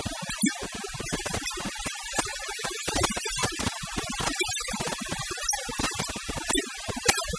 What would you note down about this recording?
India, Maharashtra, Mumbai, Mahalaxmi Dhobi Ghat, Rub, laundry